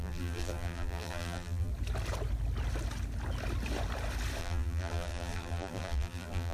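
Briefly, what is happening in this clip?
Wind rumbling on the microphone over shallow water washing on a sandy shore.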